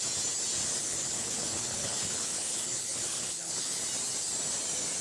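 Electric arc welding on a steel roaster drum: a steady crackling hiss, briefly interrupted about three and a half seconds in.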